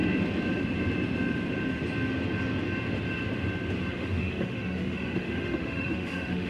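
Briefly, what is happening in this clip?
Double-stack intermodal container cars of a BNSF freight train rolling past: a steady rumble of steel wheels on the rails.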